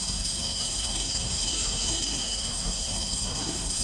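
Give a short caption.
Steady, high-pitched chorus of calling insects with a fine pulsing trill, over a low rumble.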